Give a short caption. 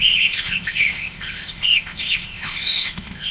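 A dense chorus of many birds chirping continuously, a rapid overlapping mass of short, high calls.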